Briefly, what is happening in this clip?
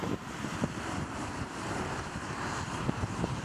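Jet engine noise of an Airbus A380 climbing away after takeoff, heavily buffeted by wind on the microphone.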